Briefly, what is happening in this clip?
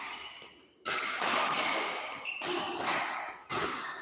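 Badminton rally.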